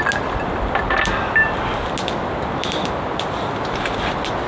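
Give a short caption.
Wood fire crackling in a metal fire pit: irregular sharp pops and snaps over a steady low hiss.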